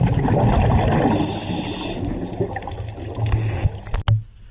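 Muffled rushing and bubbling of water heard underwater, loudest in the first two seconds and then fading. A single sharp click comes near the end, after which the sound drops away.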